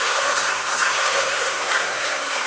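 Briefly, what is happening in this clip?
FPV racing quadcopter's brushless motors whining in flight, their pitch rising and falling with the throttle, over a steady hiss of rushing air.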